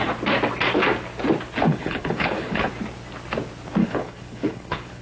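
Scuffle of a struggle between men: an irregular run of short cries and knocks, which thins out and stops about four and a half seconds in.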